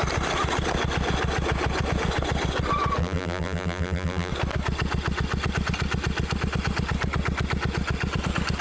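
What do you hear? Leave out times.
Yamaha SR400 single-cylinder four-stroke exhaust.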